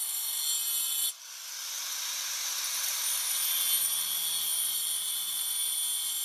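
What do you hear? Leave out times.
Electric angle grinder running at high speed, its disc cutting grooves into a thick wooden chopping board: a steady high whine over a gritty cutting noise.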